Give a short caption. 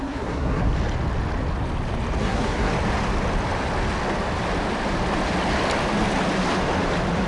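Sea waves washing and splashing against the concrete tetrapods at the foot of a breakwater, with wind buffeting the microphone.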